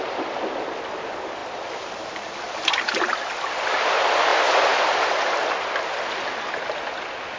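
Sea water washing on the shore, with a few sharp splashes about two and a half seconds in, then a wave surging up and easing away.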